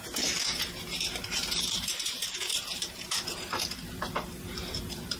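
Irregular light clicks, taps and scratches of a steel tape measure and a pencil being handled against a wall while marking a measurement.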